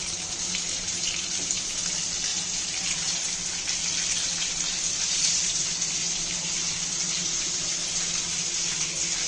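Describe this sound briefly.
Barramundi pieces shallow-frying in oil in a non-stick pan: a steady sizzle with faint crackles, and now and then a spatula scraping as the fish is turned. A low steady hum runs underneath.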